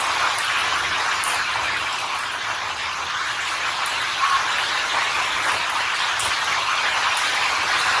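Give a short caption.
Heavy rain falling outside, a steady even hiss that holds unchanged throughout.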